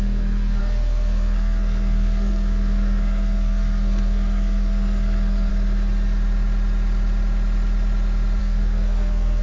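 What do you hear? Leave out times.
John Deere 333E skid steer's diesel engine running steadily at idle.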